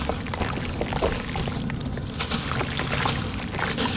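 A lump of sand-cement being crumbled by hand into water: a steady gritty hiss with many irregular sharp crackles as grains and small pieces break off and fall.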